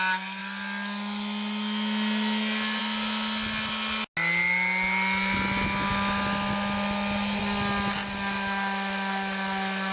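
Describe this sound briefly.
Electric detail sander running against a wooden window frame: a steady motor hum with a stack of overtones, its pitch wavering slightly.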